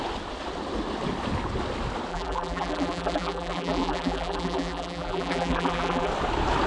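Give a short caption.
Sea waves breaking and washing over shoreline rocks, with wind buffeting the microphone.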